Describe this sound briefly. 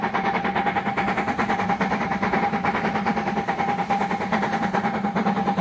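Narrow-gauge steam train (locomotive 609.76 with coaches) approaching and passing close by: a steady running noise with a held tone.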